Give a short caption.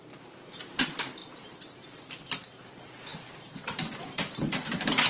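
Two dogs playing together: scuffling.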